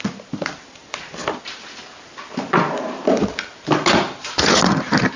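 Small speaker boxes made from cardboard delivery boxes being handled and set down on a wooden workbench: a run of knocks, taps and rustling, sparse at first and louder and busier in the second half.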